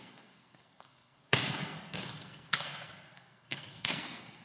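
Volleyballs being struck and bouncing, a string of about six sharp smacks that ring out in a gymnasium, the first and loudest about one and a half seconds in.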